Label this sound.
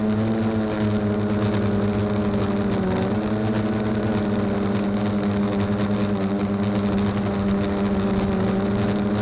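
drone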